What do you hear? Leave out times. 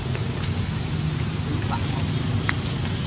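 Steady rain falling as an even hiss, with a few faint drop ticks and a low steady hum beneath it.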